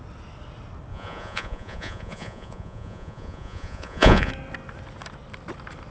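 The hood of a GMC Sierra 2500HD pickup being shut: one loud metal bang about four seconds in, with a short ringing after it.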